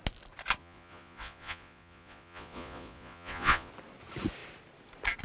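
Bolt-action rifle's bolt worked by hand to eject the spent case and chamber the next round: a scattering of sharp metallic clicks, the loudest about three and a half seconds in.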